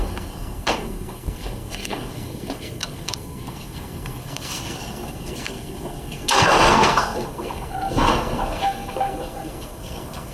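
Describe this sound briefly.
Dover hydraulic elevator at its ground-floor stop.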